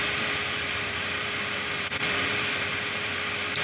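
Steady background hiss of the recording with a faint steady hum under it, broken by a couple of faint short clicks about two seconds in and again near the end.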